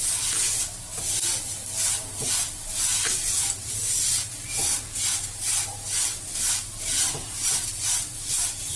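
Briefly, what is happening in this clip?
Wooden spatula stirring white sesame seeds as they roast in a nonstick frying pan.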